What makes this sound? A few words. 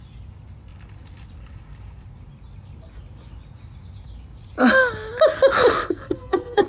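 laughter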